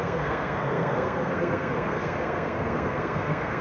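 Steady background hubbub of a busy hall: indistinct distant voices over an even rumble, with no distinct events.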